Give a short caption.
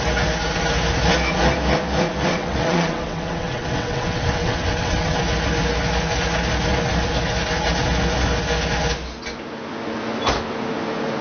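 Mopar small-block stroker V8 in a Dodge D100 idling steadily and running well with its exhaust and vacuum leaks fixed.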